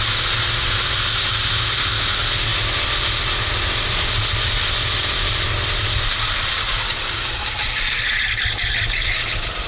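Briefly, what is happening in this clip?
Cadet racing kart engine running at speed, its pitch slowly rising and falling as the kart brakes and accelerates, over a steady low rumble.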